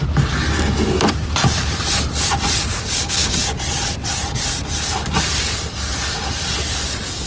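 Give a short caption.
Hands rubbing and smoothing freshly glued paper down onto a journal page.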